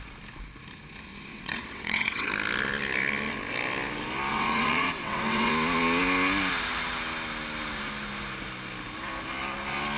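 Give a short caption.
On-board sound of an Aprilia SXV supermoto's V-twin engine at race pace, revving up and dropping back again and again as the rider accelerates and shuts off for turns.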